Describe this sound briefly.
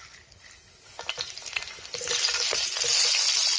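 Potatoes frying in hot lard in a cast-iron skillet over a campfire.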